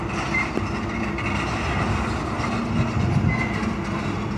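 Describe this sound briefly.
Diesel engine of a Hino dump truck running as the truck drives past close by.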